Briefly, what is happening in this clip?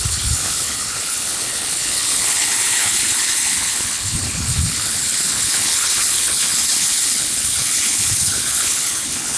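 Garden hose spray nozzle on a soft wash setting, water spraying steadily onto the fins of an air conditioner's outdoor condenser coil: a steady hiss that rises and falls in loudness.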